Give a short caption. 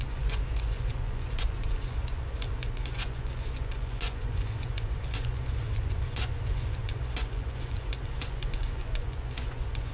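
Metal knitting needles clicking and tapping irregularly as stitches are knitted across a row by hand, over a low steady rumble.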